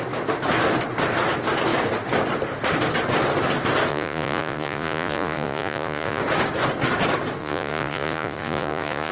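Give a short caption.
Heavy rain mixed with hail falling: a loud, dense, steady patter of countless small impacts.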